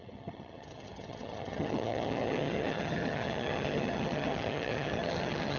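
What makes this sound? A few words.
diesel train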